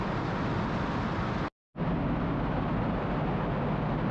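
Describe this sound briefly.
Loud, steady din of a cement plant's bag-packing and conveyor machinery.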